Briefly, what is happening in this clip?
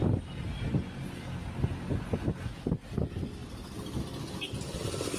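Toyota Dyna truck driving, heard from inside the cab: engine running under road noise.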